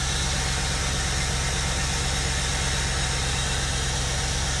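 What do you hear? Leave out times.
1994 Chevrolet Camaro Z28's V8 idling steadily.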